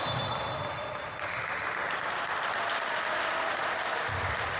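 A steady, high referee's whistle blown for about a second and a half, followed by spectators applauding at a basketball game.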